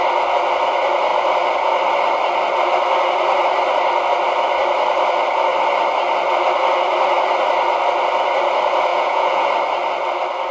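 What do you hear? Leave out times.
Sound decoder of a Lenz gauge 0 model of a V 60 diesel shunting locomotive playing its diesel engine sound through a small loudspeaker.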